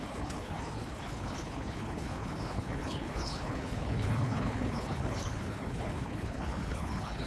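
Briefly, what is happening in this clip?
Small birds chirping and calling, many short high chirps and quick falling whistles scattered throughout, over a steady low background rumble.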